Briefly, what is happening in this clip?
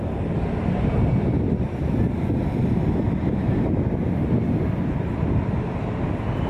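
City road traffic: cars driving through a junction, a steady rumble of engines and tyres.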